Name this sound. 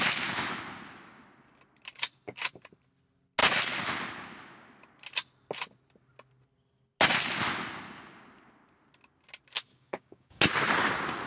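rifle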